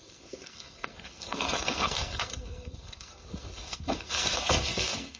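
Scattered clicks and knocks with rustling between them: a tool and gloved hands working at a car's plastic wheel-arch liner and its screws.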